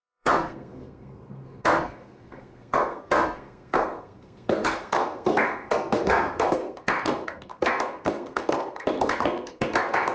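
A small group of people clapping: one loud clap with an echo, then slow, scattered claps that quicken from about four and a half seconds in into brisk applause, which cuts off suddenly at the end.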